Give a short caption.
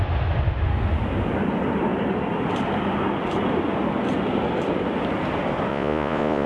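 Boeing 777-300ER's twin GE90 turbofans at high thrust on its takeoff roll: a heavy low rumble.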